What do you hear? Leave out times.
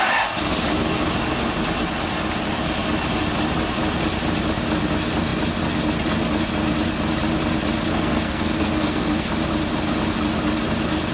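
A few knocks and clicks.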